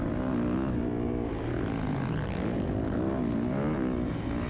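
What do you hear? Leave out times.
A racing vehicle's engine under hard use, its pitch climbing and dropping again and again as it accelerates and slows through corners, over a steady rushing noise.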